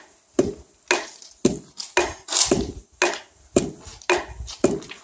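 Roasted coffee beans being pounded in a Bedouin coffee mortar (mihbash) with a pestle: steady, evenly spaced knocks, about two a second, each ringing briefly, with a quick double stroke now and then in a played rhythm.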